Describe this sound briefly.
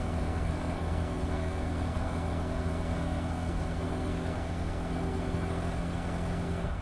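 Honda Super Cub C125's single-cylinder four-stroke engine and exhaust running at a steady cruise, picked up clearly with little wind noise.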